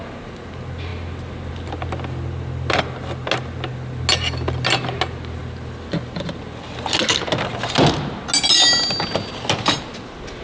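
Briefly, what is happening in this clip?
Metal hand tools (wrenches) clinking and rattling.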